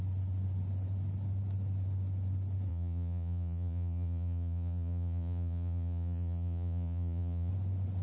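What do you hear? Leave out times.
Small turboprop aircraft's engine and propeller at takeoff power.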